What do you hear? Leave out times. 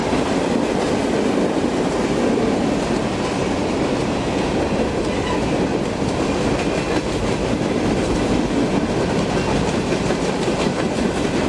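Empty coal train's cars rolling past at a steady pace, the wheels thudding and clacking on the rails without a break, sounding as if every wheel had a flat spot.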